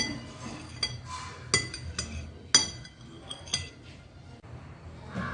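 Several light clinks of a utensil against a ceramic plate, spread over a few seconds, the loudest about two and a half seconds in.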